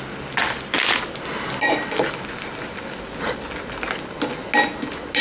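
A spoon stirring freeze-dried peas soaking in hot water in a ceramic bowl, knocking and clinking against the bowl's sides about a dozen times at uneven intervals, some clinks briefly ringing.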